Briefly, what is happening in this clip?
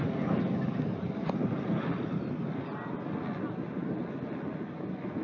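Bell 206 JetRanger helicopter flying past at a distance, its rotor noise slowly fading as it moves away, with wind on the microphone.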